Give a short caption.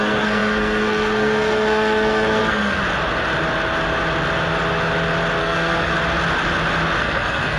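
Honda Civic IV hatchback's four-cylinder engine pulling hard on track.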